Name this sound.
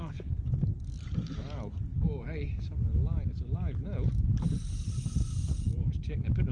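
fishing reel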